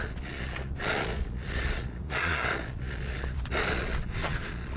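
A man breathing hard, a heavy breath about every second, the loudest about halfway through: out of breath from walking uphill. A steady low rumble runs underneath.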